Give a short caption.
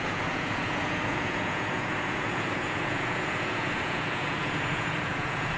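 Steady drone of running machinery: an engine-like hum with a few low steady tones under a dense mechanical noise, unchanging throughout.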